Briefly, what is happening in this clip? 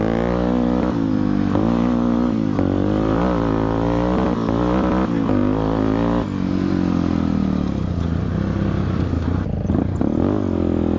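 Yamaha Warrior 350's single-cylinder four-stroke engine, fitted with an FCR39 carburettor and a custom exhaust, revving up and down under a riding throttle.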